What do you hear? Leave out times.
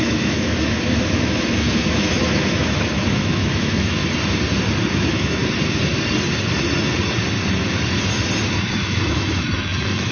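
Freight train passing.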